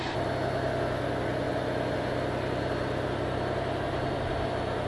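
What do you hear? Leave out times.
Heavy truck engines running with a steady drone.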